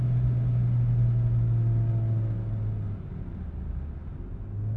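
Engine of a 2009 Vauxhall Astra VXR, a turbocharged 2.0-litre four-cylinder, heard from inside the cabin as a steady drone at speed with road noise. The note falls away about three seconds in, then swells briefly near the end.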